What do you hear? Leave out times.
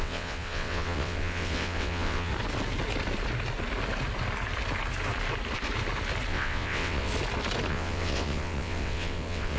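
Wind buffeting the microphone of a mountain bike's camera, with a constant low rumble and a stream of small knocks and rattles from the bike's tyres and frame over a rocky dirt singletrack.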